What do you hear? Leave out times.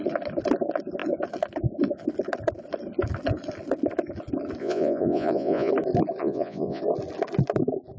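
Underwater sound over a coral reef picked up by a phone's microphone: a constant dense crackle of sharp clicks over a muffled low rumble.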